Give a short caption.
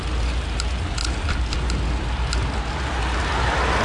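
City traffic heard from a moving bicycle: a steady low rumble of wind and road noise.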